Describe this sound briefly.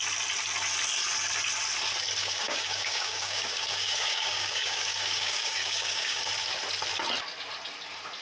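Pieces of marinated katla fish sizzling steadily as they fry in hot oil in a kadai.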